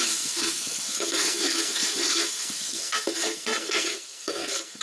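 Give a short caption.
Ginger-garlic paste and sliced shallots sizzling in hot sesame oil in an aluminium pot, stirred with a spoon that scrapes and knocks against the pot in frequent sharp clicks.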